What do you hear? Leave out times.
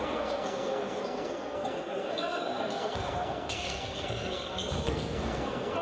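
A handball bouncing on a wooden sports-hall floor, echoing in the large hall, with voices talking and calling throughout.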